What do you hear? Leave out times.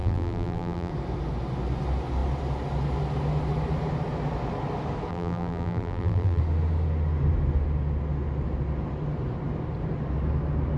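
Car driving on a multi-lane road, heard from inside the cabin: a steady low engine and road rumble.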